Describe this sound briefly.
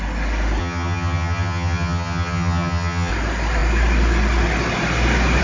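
PESA SA132 diesel railbus passing close along the platform.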